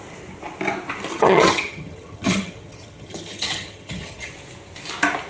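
Soft handling sounds of cloth slippers and a cardboard box: a few scattered rustles and light taps, the loudest about a second in.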